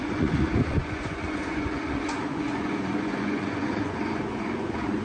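A steady mechanical hum with a few held low tones, and several short low knocks about half a second to half a second in.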